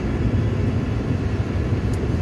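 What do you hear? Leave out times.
Steady low rumble of an airliner cabin in flight: engine and airflow noise heard from inside, near a window seat.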